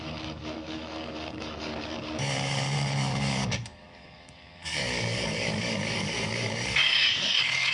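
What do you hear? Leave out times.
Small handheld rotary tool running with an abrasive bit, grinding rust off a steel camera part: a steady motor whine with a rubbing scrape on the metal. It breaks off briefly a few times.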